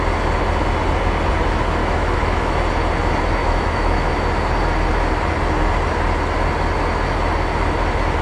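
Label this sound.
diesel locomotive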